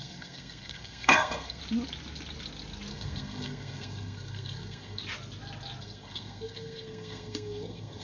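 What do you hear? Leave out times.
Greens frying in a steel wok over a wood fire, a steady sizzle.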